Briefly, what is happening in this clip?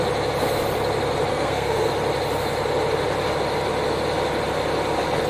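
Diesel engine of a KiHa 40 railcar running steadily, heard from inside the passenger car, with an even hum and a steady whine that stay level throughout.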